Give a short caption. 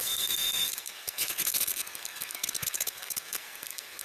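MIG welder laying short welds on a car's new replacement rear body panel.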